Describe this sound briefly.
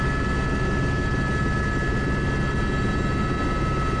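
Airbus H125 single-turbine helicopter in forward flight, heard from inside the cockpit: a steady rotor and engine noise with steady high whines over it.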